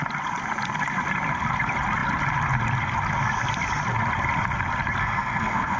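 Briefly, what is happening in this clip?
Muffled underwater noise picked up through a camera's housing, with the low rumble and gurgle of scuba divers' exhaled bubbles swelling and fading.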